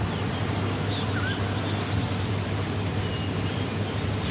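Woodland ambience: insects chirping in a steady, evenly pulsing rhythm over a soft, even hiss.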